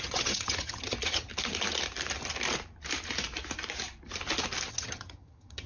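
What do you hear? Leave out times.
Plastic grocery bags and packaging crinkling as groceries are handled and unpacked, with small knocks and clicks of items being set down.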